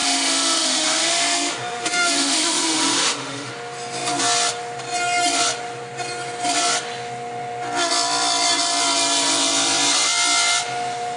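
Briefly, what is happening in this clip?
Table saw running while its blade cuts a hand hold into the side of an assembled pine hive body guided on a ramp jig. The motor's steady whine runs throughout under a rougher cutting noise that swells and eases many times as the box is worked along.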